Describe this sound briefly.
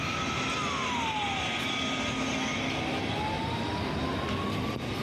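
Solaris Trollino 12 trolleybus passing close.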